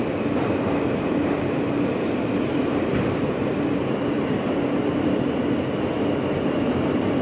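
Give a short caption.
Alstom R160A subway car running, heard from inside the car: a steady rumble of wheels on rail with a constant low hum.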